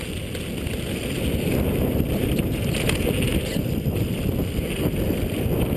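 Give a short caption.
Wind buffeting a handlebar-mounted camera's microphone and the tyres of a Demo 8 downhill mountain bike rumbling over a dirt trail at speed, with scattered clicks and knocks from the bike.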